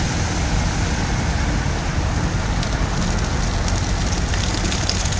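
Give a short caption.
Steady outdoor background hiss.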